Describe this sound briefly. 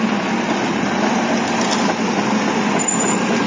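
Self-loading concrete mixer's engine running steadily.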